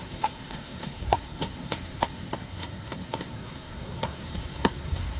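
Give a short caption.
Wooden pestle pounding and grinding in a clay mortar: a run of short knocks.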